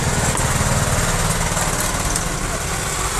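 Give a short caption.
A sewing machine stitching piping along a kameez seam in several short runs, with pauses between them as the fabric is repositioned.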